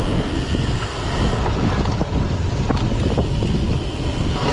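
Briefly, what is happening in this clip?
Wind buffeting the camera microphone while a gravel bike rides fast along a bumpy forest dirt trail, with the rumble of the tyres and the rattle of the bike over the uneven ground.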